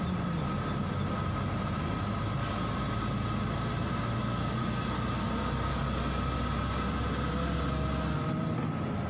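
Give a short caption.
Trailer truck's diesel engine droning steadily on the road.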